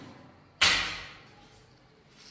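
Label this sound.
sharp sound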